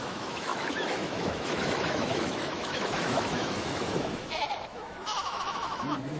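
Surf washing onto the beach, then a Cape fur seal pup calling: a few short, high cries in the last two seconds.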